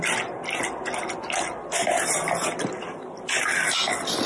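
A spoon stirring shredded cucumber, carrot and onion through curd in a steel bowl: a run of short, uneven wet squelching strokes, with a longer stretch of stirring about three and a half seconds in.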